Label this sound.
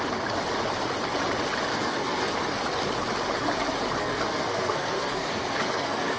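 water and birds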